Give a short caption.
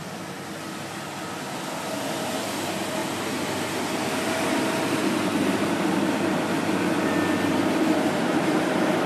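Street sweeper running along the curb with its side gutter broom spinning.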